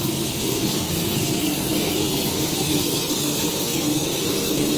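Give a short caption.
Artificial rice production line machinery running: a steady mechanical hum and whir from the line's motors, dryer fans, conveyor and vibrating sieve, with constant low tones and no change in pace.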